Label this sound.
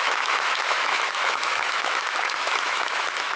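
audience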